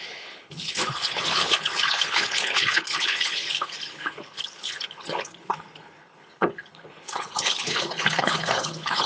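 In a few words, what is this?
liquid pouring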